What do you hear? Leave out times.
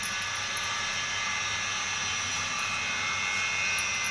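Steady machine-like hum with several high steady tones. Small clicks and light rustles come and go over it as a cloth towel is rubbed over a parrot.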